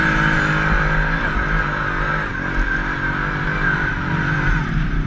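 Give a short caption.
Sport ATV engine pulling hard up a steep dirt hill climb.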